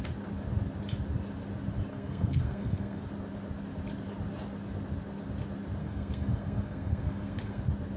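Fingers squishing and mixing biryani rice on a plate, with soft scattered clicks about once a second over a steady low hum.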